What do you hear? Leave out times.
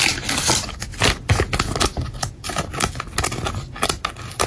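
Soft plastic card sleeve crinkling as a trading card is slid into it: a run of faint crackles and clicks.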